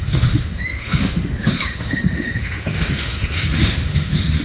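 Freight train cars rolling past close by: a continuous low rumble of steel wheels on the rail with clanking, and thin high metal squeals about a second in and again around two seconds in.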